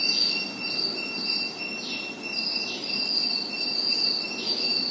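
Steady, high-pitched insect chorus with a pulsing shimmer, over faint background hiss.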